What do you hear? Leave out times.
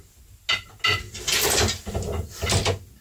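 Wooden knocks and short sliding clunks from an 8-shaft loom being worked by hand: the beater pulled against the cloth and a boat shuttle picked up and set down. The loudest knock.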